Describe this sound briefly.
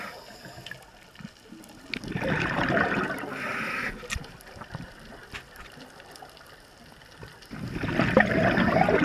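Scuba diver breathing through a regulator underwater.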